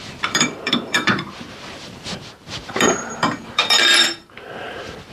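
Steel hook spanner clicking and clinking against a lathe collet-chuck nut as the collet is tightened on the bar stock. About four seconds in there is a louder, ringing metallic clatter as the spanner comes off.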